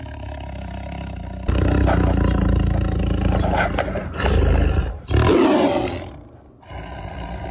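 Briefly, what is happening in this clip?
A large animal roaring.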